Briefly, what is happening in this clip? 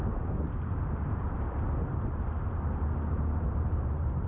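Heavy rain pouring steadily on the street and overhead awning, a dense continuous hiss, with a low steady rumble of motor traffic underneath.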